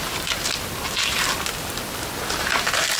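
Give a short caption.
Scattered crackles and rustles of wood being handled on a chopping stump and of feet shifting on dry forest-floor litter.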